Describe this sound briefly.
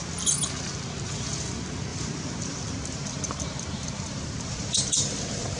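Steady low hum with short, high-pitched squeaks in a few quick clusters.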